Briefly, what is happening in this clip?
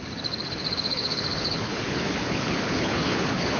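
Outdoor nature ambience fading in: a steady rushing noise that grows louder, with high, rapid trills now and then.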